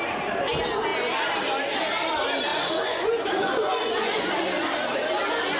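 Crowd chatter: many people talking at once in a large hall, with no single voice standing out.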